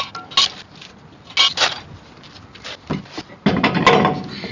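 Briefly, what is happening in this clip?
Irregular metallic clinks and knocks as a truck wheel and its lug nuts are handled and the wheel is fitted back onto the hub studs.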